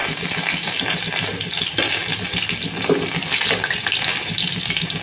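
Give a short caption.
Minced mutton kababs sizzling and crackling as they deep-fry in hot oil, a steady frying hiss with occasional sharper pops.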